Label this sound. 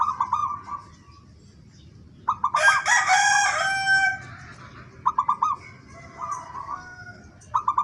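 zebra dove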